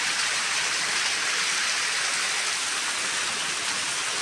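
Small waterfall running low, thin streams splashing down rocks into a pool: a steady rushing hiss.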